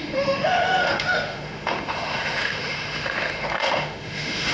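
A rooster crowing in the background once, for about a second near the start. Then hard plastic toy trucks knock and clack as they are picked up by hand, with a sharp knock a little before the end and a louder clatter at the very end.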